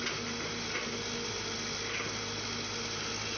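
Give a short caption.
A JCB wheeled excavator's diesel engine runs steadily under working load. Over it come intermittent clanks and scrapes as the steel bucket digs into wet earth and stones.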